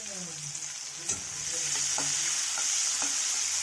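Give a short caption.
Sliced onions sizzling in hot oil in a kadai, stirred with a metal spatula that clicks and scrapes against the pan.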